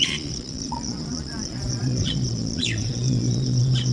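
Steady high-pitched insect buzz, with birds calling in short, repeated, downward-sliding chirps. A low steady hum comes in about two seconds in and grows louder.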